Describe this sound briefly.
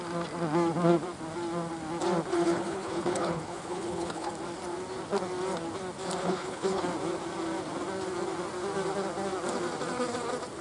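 German wasps buzzing, a wavering wingbeat hum that swells and fades as individual wasps fly in and take off, with a few faint ticks.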